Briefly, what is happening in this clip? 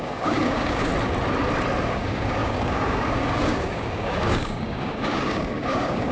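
Onboard sound of a Traxxas X-Maxx 8S RC monster truck driving on dirt: its Hobbywing Max6 brushless motor (5687, 1100kv) and WFO metal gears whine, rising and dropping away again and again as the throttle comes on and off, over a steady rumble of tyres and drivetrain.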